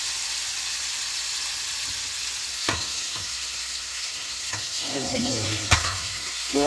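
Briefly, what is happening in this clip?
Thick mahi-mahi fillets sizzling in hot olive oil in a frying pan, on a flame the cook judges too high.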